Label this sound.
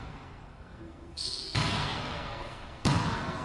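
volleyball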